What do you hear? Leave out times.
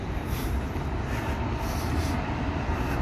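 Steady rumble of road traffic on a busy city street.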